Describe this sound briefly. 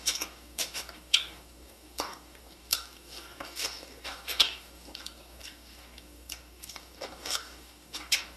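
Close-miked eating sounds: a person biting and chewing sauce-coated corn on the cob, a run of irregular short mouth clicks and bites.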